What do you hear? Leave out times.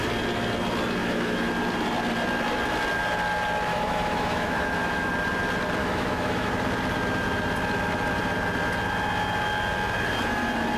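Cabin noise of a Mil Mi-8 helicopter in flight: its twin turboshaft engines, gearbox and rotors make a loud, steady noise, with several whining tones held over it.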